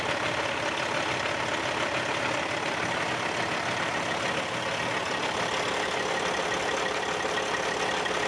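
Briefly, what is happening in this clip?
Caterpillar C15 inline-six diesel engine of a semi truck idling steadily.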